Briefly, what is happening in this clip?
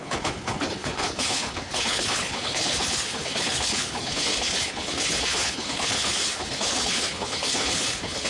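Freight train of tank wagons rolling past.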